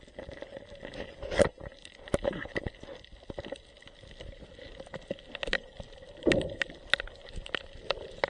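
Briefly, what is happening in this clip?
Underwater sound through an action camera's waterproof housing: a muffled rumble of water movement, with scattered sharp clicks and knocks.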